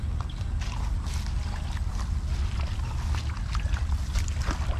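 Water splashing and sloshing in many short irregular strokes over a steady low rumble.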